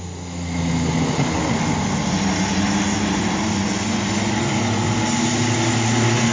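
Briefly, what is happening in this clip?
V6 banger stock cars' engines running hard around the oval, the pitch rising and falling as they go through the turns and down the straights.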